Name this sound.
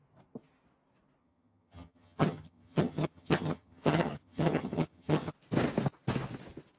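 cardboard boxes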